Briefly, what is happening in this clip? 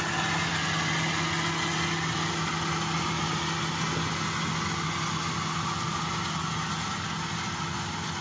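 Maxxi Bimo 102 rice combine harvester running steadily as it cuts and threshes rice, with its engine giving a constant hum over the rushing noise of the machinery.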